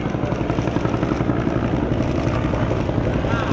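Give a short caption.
Street noise of a crowd and a vehicle engine.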